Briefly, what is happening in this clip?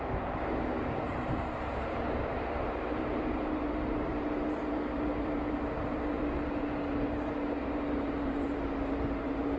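Jeep Wrangler driving along a dirt trail.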